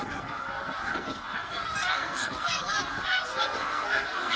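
A large flock of snow geese calling all at once: a dense, unbroken chorus of overlapping honks that swells a little louder about halfway through.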